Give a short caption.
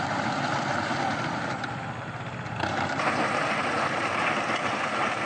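Turbocharged Kubota L5018VN tractor's diesel engine running steadily under load as it pulls a round baler through straw.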